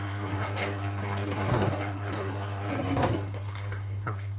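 Sterilised water being poured out of a container, a splashing trickle that stops about three and a half seconds in.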